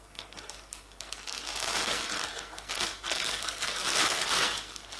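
Clear plastic bag crinkling and rustling as it is handled and opened to get a laser-level mount out. Quiet at first, it picks up after about a second and a half and is loudest in the second half.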